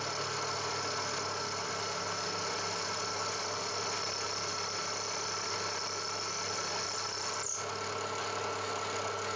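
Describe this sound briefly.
Milling machine spindle running a freshly resharpened four-flute carbide end mill through a cut in hard steel: a steady machining whine with a low hum and a higher singing tone.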